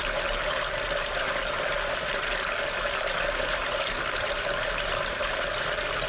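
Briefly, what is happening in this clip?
Steady rain falling on leaves and ground, an even hiss of many fine drops, picked up by a trail camera's small built-in microphone.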